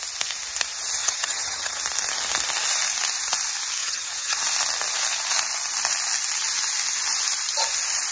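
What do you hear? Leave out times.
Food frying in a cast iron skillet: a steady sizzling hiss with scattered small crackles.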